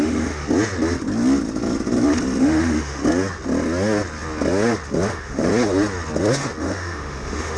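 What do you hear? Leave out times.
2013 KTM 200XC-W two-stroke single-cylinder engine under hard riding, its pitch rising and falling over and over as the throttle is opened and closed.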